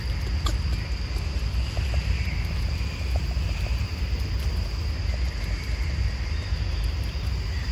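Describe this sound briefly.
Outdoor ambience: a steady high insect drone over a constant low rumble, with a few faint chirps and small clicks.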